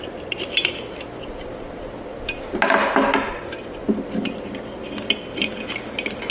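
Small metal parts clinking and clicking as a car horn's steel mounting bracket and nut are handled and worked loose by hand, with a louder cluster of clinks about two and a half seconds in.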